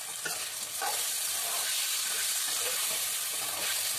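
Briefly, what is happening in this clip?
Raw mutton pieces frying with onion and tomato in a metal kadai, sizzling while a steel spoon stirs and scrapes through them, with sharp clicks of the spoon against the pan.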